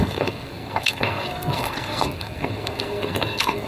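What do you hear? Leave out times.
Eating rice and fried chicken by hand: irregular short clicks and smacks of chewing, with fingers working the rice on the plate.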